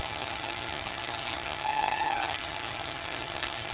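A nearly three-week-old puppy gives a single short whine about two seconds in. The whine is high-pitched and rises slightly, then falls. A faint steady hum runs underneath.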